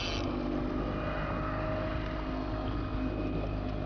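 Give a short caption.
Boat engine running steadily while trolling, a continuous low hum.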